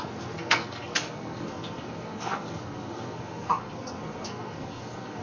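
Bathwater splashing and dripping in a bathtub as a toddler is washed: a handful of short, sharp splashes and drips over a steady background hiss.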